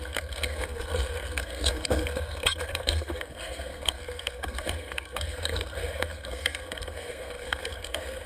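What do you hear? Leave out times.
Mountain bike climbing over roots and rock, heard through a handlebar-mounted camera: a steady low rumble with frequent clicks and rattles as the bike jolts on the rough trail.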